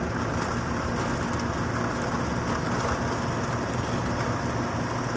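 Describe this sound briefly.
A bus's engine running at speed, with a steady low hum under continuous road and wind noise.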